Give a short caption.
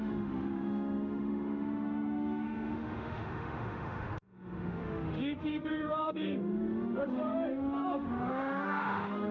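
High-performance cars accelerating hard away one after another, starting with a Lamborghini Aventador, their engines revving up and dropping back as they shift gears, pitch climbing and falling again and again.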